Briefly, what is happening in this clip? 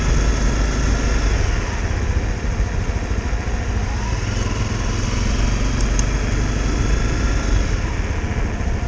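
Motorcycle engine running while riding, with its pitch rising and falling as the throttle opens and closes.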